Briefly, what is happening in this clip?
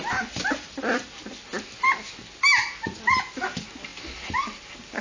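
Two-week-old Leonberger puppies crying: many short, high calls that bend up and down in pitch, overlapping in dense runs.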